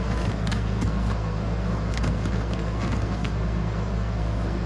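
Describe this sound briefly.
A steady low hum throughout, with scattered light clicks and rustles as the hooks and fabric of a car seat cover are worked and tucked into the seat.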